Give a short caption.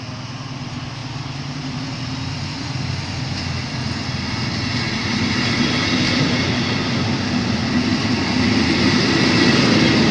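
Class 219 diesel-hydraulic locomotive pushing a regional train past, its engine under power and growing steadily louder as it draws near, with rolling noise from the coaches; loudest as the locomotive passes.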